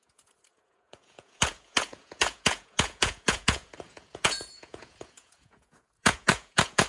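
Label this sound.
pistol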